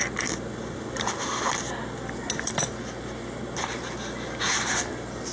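Small plastic parts of a TSA combination lock being handled with a thin tool: scattered light clicks and short scrapes as a piece is lifted out of the housing, with a sharper pair of ticks about two and a half seconds in.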